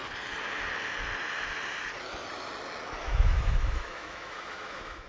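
MAP gas hand torch burning with a steady hiss, which dies away near the end. A short low bump about three and a half seconds in.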